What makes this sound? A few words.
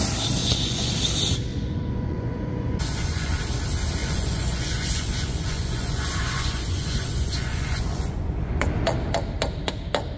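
spray hiss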